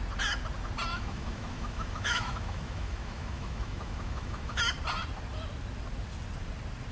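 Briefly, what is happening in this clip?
Red junglefowl roosters crowing several times in short crows, over a steady high-pitched hum and a low background rumble.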